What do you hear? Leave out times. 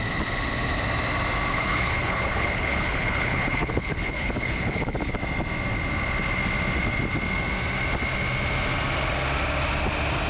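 2017 Triumph Tiger 800 XCx's three-cylinder engine running under way, with wind rushing over the microphone.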